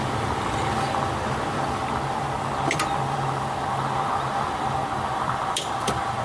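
Steady mechanical hum, with two sharp clicks about three seconds apart as a click-type 3/8-inch torque wrench set to 25 ft-lb is pulled on the steering coupler's 13 mm bolt. The wrench clicks off without the bolt turning, a sign the bolt was already at torque.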